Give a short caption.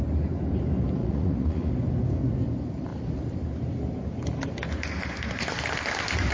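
A low, steady rumble.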